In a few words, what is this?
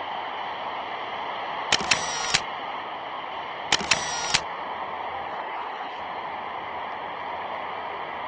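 film soundtrack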